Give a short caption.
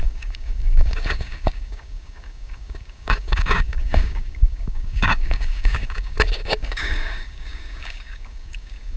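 Water sloshing and splashing around a stand-up paddleboard, with wind rumbling on the microphone and scattered sharp knocks.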